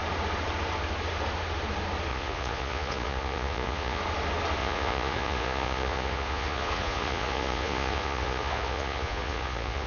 山豬溝, Hsiao Liouciou Island - Waves and tides
Waves and tides
Zoom H2n MS +XY
Pingtung County, Taiwan, November 2014